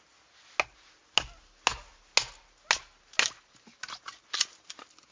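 Firewood being split by hand: six sharp, evenly spaced strikes about half a second apart, then a quicker run of lighter knocks.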